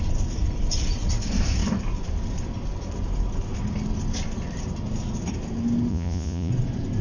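Cabin noise inside a MAN Lion's City Ü city bus under way: a steady low engine and road rumble, with light clicks and rattles from the interior. A steadier low engine hum comes up near the end.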